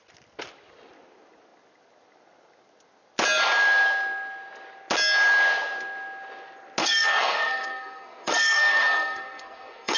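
Five shots from a Taurus 85 Ultra Lite .38 Special revolver, spaced about one and a half to two seconds apart, each followed by the ringing clang of the struck steel target. The first shot comes a little under three and a half seconds in and the fifth near the end.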